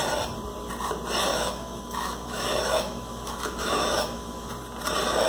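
Kitchen knife slicing a yellow bell pepper on a wooden cutting board: a slow series of cuts, about one a second, each a short scrape of the blade through the pepper against the wood.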